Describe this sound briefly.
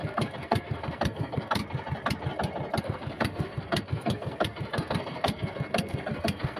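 Small boat engine running steadily with a rapid, even beat.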